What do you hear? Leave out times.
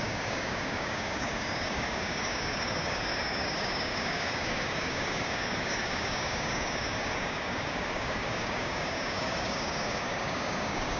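A river running over a stony bed: a steady, even rush of water.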